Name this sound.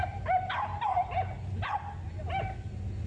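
dog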